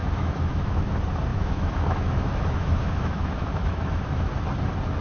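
Car driving on a gravel road, with steady engine and tyre noise and wind across the microphone.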